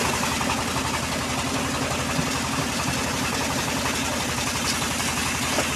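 Homemade band sawmill running steadily, its drive going with a fast, even low beat while the blade turns between cuts of teak.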